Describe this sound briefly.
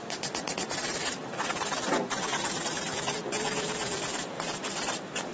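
Hand nail file rasping back and forth over the surface of a cured acrygel nail, shaping it.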